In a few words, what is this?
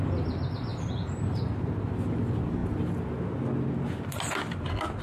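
vehicle engine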